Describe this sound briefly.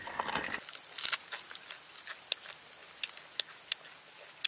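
Crisp deep-fried grasshoppers being chewed and broken apart by hand.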